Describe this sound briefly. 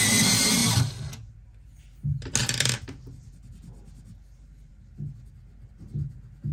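A coloured pencil scratching softly on paper.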